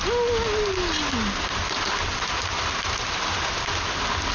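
Outdoor background noise: a steady hiss with a low rumble of wind on the microphone and scattered light clicks. About half a second in, one short call slides down in pitch over about a second.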